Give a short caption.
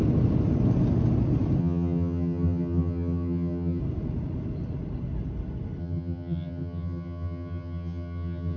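Cabin sound of a Boeing 737-800's CFM56-7B engines in reverse thrust during the landing rollout, mixed with runway rumble.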